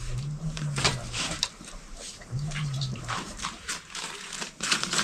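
Sheets of thin, dry homemade flatbread crackling and rustling as they are lifted and stacked. Two low, drawn-out hums come through as well, one early and a shorter one a little before the middle.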